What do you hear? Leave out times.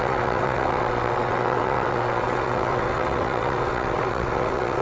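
Motor scooter engine running steadily at cruising speed, a constant hum with low wind and road rumble.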